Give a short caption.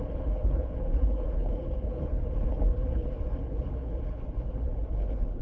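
Wind rush and road rumble picked up by a Fly6 camera-light mounted on a road bike riding at speed.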